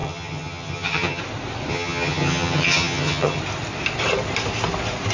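Metal spatula clicking and scraping against the pressure cooker's metal wall as the mutton, onions and spices are stirred, the clicks coming closer together from about halfway in, over a steady low hum.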